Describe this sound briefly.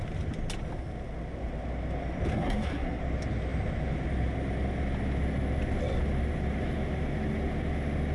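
Heavy truck's engine and road noise heard from inside the cab while driving: a steady low drone whose pitch and level step up and down several times, with a couple of brief clicks late on.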